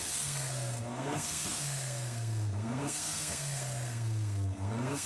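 Turbocharged car engine revved several times, its pitch rising and falling, and with each throttle lift an aftermarket blow-off valve vents excess boost pressure to the air with a loud hiss: the 'turbo sound' car enthusiasts like to hear.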